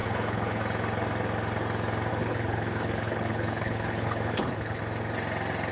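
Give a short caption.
A diesel engine running steadily.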